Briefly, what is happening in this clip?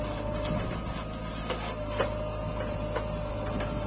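JCB backhoe loader's diesel engine running under load with a steady hydraulic whine as the backhoe arm swings, digs and lifts.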